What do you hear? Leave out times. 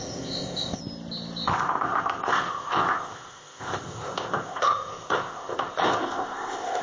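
An old wooden door being unlatched and opened.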